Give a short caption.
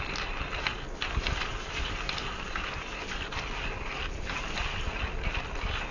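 Timemore Chestnut C2 hand coffee grinder being cranked, its steel burrs grinding coffee beans steadily with a dense crackle of small clicks. It is set to its finest grind, so the beans take a while to go through.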